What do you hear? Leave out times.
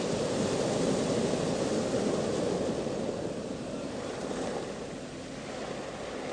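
Surf washing up a pebble beach, the water drawing back over the stones so they tumble and rattle.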